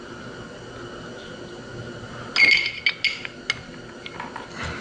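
Small hard clicks and a short clatter of plastic and metal parts as a motorcycle handlebar switch housing is fitted back together by hand. There is a sharp cluster of clicks about halfway through, then a few lighter single clicks.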